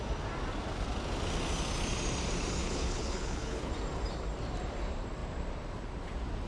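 Steady city street traffic noise: a low rumble of passing vehicles with an even hiss of road noise above it.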